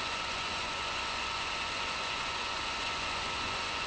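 Steady background hiss with two faint, steady high whining tones running through it; nothing else happens.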